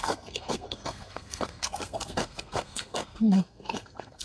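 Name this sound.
chewing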